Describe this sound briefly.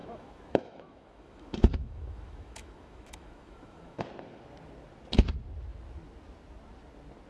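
Aerial firework shells bursting in a display: about seven sharp bangs at uneven intervals, the louder ones trailing off in a brief rumble.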